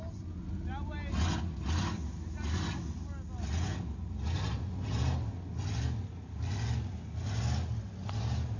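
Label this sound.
pickup truck engine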